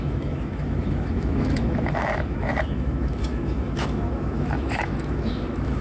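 A metal spoon clinks and scrapes against an open tin of wet cat food in several short sharp clicks, over a steady low rumble.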